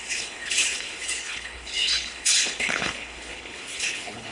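Electric angle grinders being handled on a tile floor: a handful of knocks and clinks as the metal-and-plastic tool bodies are picked up and set down, the loudest two close together about halfway through.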